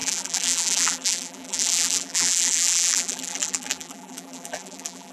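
Plastic carrier bag rustling and a foil takeaway tray crinkling as its crimped cardboard lid is prised off, in two stretches over the first three seconds, then a few light clicks and quieter handling.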